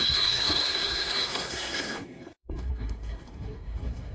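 Cordless drill running with a steady high whine, drilling into a backplate clamped in a bench vise; it winds down and stops about halfway through. After that, a low wind rumble on the microphone with faint small clicks.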